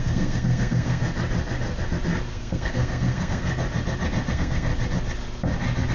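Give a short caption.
Light blue oil pastel rubbed back and forth on paper while shading in a small area: a faint, steady scratchy rubbing with an occasional sharper tick of the stick on the page.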